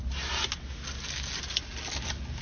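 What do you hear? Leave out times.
Plastic Blu-ray case being handled and turned over in the hands, with faint clicks and rustling.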